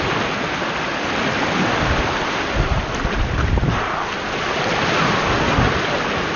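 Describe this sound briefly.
Ocean surf washing and churning over the jetty rocks, a steady rushing wash. Wind buffets the microphone now and then with short low thumps.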